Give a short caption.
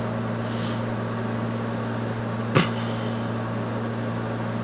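Steady low background hum with faint hiss, the kind of electrical or equipment hum picked up by a recording microphone.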